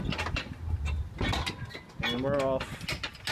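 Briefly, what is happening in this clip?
Irregular metallic clanks and knocks as an engine block is hoisted out of a car's engine bay on the chain of a shop engine crane.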